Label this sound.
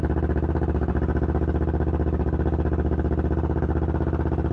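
motorcycle engine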